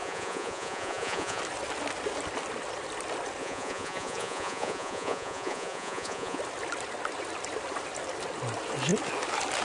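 Water washing and trickling over a ribbed plastic gold pan worked in shallow river water, against the steady flow of the stream, with scattered light clicks of gravel shifting in the pan.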